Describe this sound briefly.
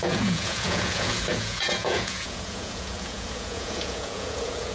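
Chopped onions sizzling as they go into hot coconut oil with curry leaves in a stainless steel pan. A metal spoon stirs them with sharp clinks and scrapes against the pan.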